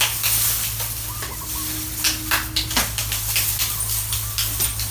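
Scattered clicks and rustles over a steady low hum, with a chicken clucking briefly about one and a half seconds in.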